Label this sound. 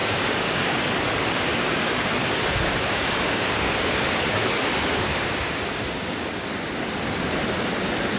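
waterfall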